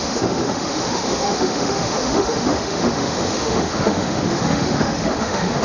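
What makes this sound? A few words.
steam train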